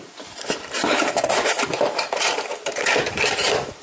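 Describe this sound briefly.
Unpacking noises: rustling and scraping of a cardboard perfume box and clear plastic wrapping, with several sharp knocks as a glass perfume bottle and the box are set down on a wooden table.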